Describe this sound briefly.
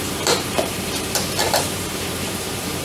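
Screwdriver turning small screws into the plastic male holder (base power connector) of an Orpat OEK-8127 electric kettle.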